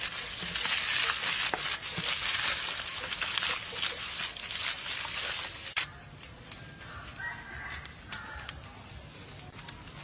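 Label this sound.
aluminium foil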